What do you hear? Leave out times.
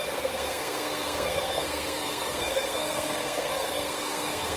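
Electric hand mixer running steadily at a constant speed.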